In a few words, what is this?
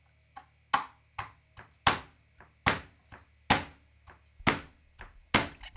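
knocking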